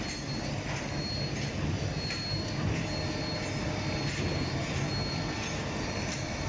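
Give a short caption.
Automatic plastic cutlery flow-wrap packing machine with a robotic feeder running, making a steady mechanical clatter of many small clicks and rattles.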